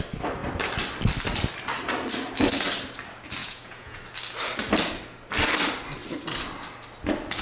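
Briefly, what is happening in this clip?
Clay poker chips clicking together as players handle and stack them at the table: irregular sharp clicks, some coming in quick clusters.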